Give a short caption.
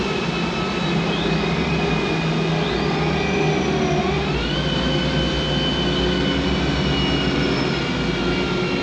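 MAN Lion's Classic city bus heard from inside the cabin: its MAN E2876 CNG engine and Voith DIWA 864.3 automatic gearbox give a noisy whine that climbs in pitch and drops sharply at each gear change, several times over as the bus drives.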